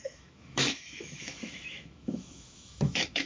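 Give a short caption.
A woman laughing in a quick run of short bursts that trails off.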